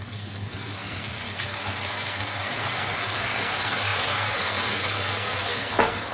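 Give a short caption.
Rice and chopped onion frying in a nonstick pan, stirred with a wooden spoon that clicks and scrapes against the pan over a low steady hum. After a cut.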